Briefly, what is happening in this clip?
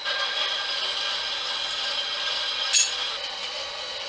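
Small horizontal metal-cutting band saw running through quarter-inch aluminum plate, a steady whine over the sound of the cut.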